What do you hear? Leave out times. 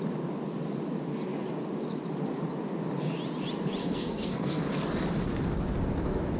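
Outdoor pond-side ambience.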